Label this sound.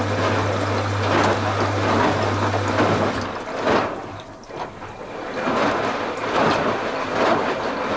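washing machine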